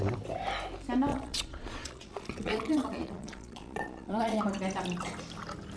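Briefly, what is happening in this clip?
Voices talking casually over a meal, with light scattered clicks of dishes and cutlery.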